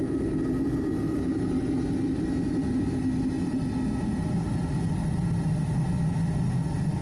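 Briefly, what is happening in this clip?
Home-built oil-fired foundry furnace running on jet A fuel, the burner and its blower giving a steady roar while the fuel mixture is being tuned.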